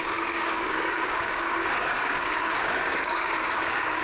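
Black & Decker electric hedge trimmer running steadily with a motor whine as it cuts back raspberry canes.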